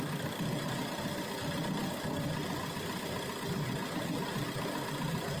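Common-rail diesel engine (Bosch CRDi system) idling steadily, out of gear; the sound cuts off suddenly near the end.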